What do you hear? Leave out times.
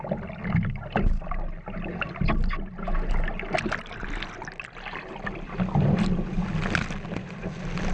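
Water sloshing and splashing against a kiteboard with a GoPro mounted on the board.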